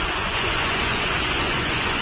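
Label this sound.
air compressor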